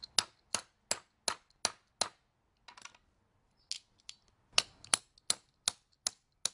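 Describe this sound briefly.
Sharp metal-on-metal blows driving a steel punch into the eye of a hammer head to knock out the broken wooden handle stub and wedges.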